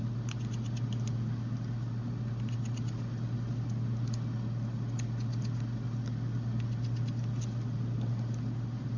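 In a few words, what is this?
phone repair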